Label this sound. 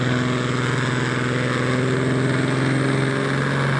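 truck engine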